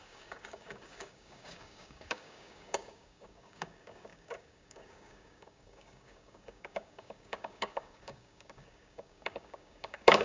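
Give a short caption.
Irregular sharp plastic clicks and taps as the quick-connect couplings of the fuel lines on a Peugeot 1.6 HDi diesel engine are pried with a flat screwdriver and unclipped by hand.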